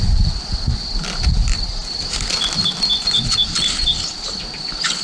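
A steady, thin, high-pitched insect trill, with a short run of about six quick high pips a little past halfway, over low rustling and knocks of the camera being moved among the leaves.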